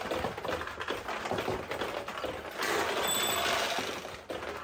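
Steel balls being launched and clattering through the pins of a 1972 Nishijin Model B pachinko machine, a quick run of small metallic clicks. About three seconds in comes a louder rush of rattling balls lasting over a second, with a brief ringing tone.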